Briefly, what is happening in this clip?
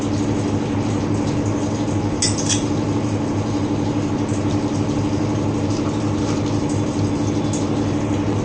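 Steady low hum.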